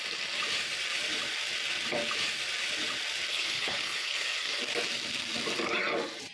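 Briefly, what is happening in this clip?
Vegetables sizzling in a frying pan while a silicone spatula stirs them.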